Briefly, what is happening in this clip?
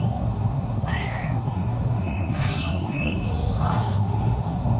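Outdoor ambience of songbirds singing short, repeated chirping phrases, over a steady low rumble and a faint steady high hiss such as insects make.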